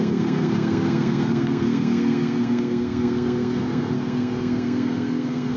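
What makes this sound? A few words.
vehicle engine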